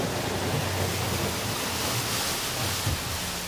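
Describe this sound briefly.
Fast motorboat under way, heard inside its wheelhouse.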